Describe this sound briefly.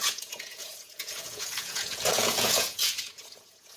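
Dishes being washed by hand in a soapy stainless-steel sink: a glass and ceramic plates scraped, scrubbed and knocked together. There are irregular clinks and clatters.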